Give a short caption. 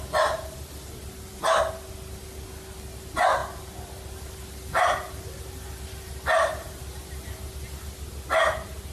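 A dog barking.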